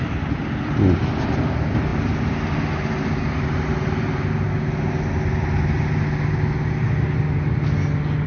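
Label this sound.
engine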